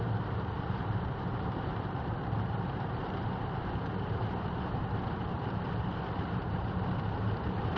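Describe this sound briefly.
Steady road noise inside a car driving in heavy rain on a wet motorway: a low cabin rumble under an even hiss of tyres on standing water and rain on the car.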